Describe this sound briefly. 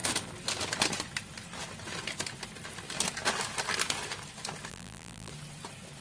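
Packaging being handled, crinkling and rustling almost without a break.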